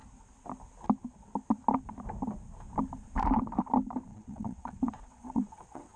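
Water slapping against a small boat's hull, with wind rumbling on the microphone and irregular knocks, a few a second; one louder knock comes about three seconds in.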